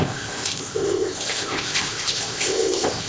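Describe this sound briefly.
Water running and splashing in a dog-bathing tub, with a few short, bending whine-like tones over it and a couple of sharp clicks.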